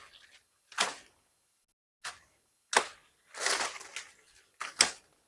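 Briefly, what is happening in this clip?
Bypass pruning shears snipping through grapevine shoots.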